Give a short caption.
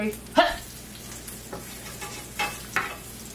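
Chicken patties frying in lard in a pan: a steady sizzle throughout.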